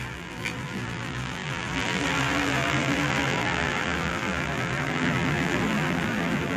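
A motor vehicle's engine running close by, with a low rumble that grows louder about one and a half seconds in and then stays loud.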